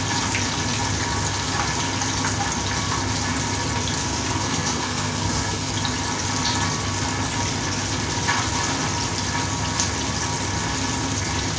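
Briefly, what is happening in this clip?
Flour-coated chicken drumsticks deep-frying in hot oil in a pan: a steady sizzle. A few light clicks come from tongs turning the pieces in the pan.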